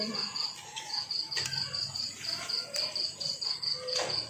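A cricket chirping steadily, a single high note pulsing several times a second, with a few light knocks and rustles from handling food and leaves.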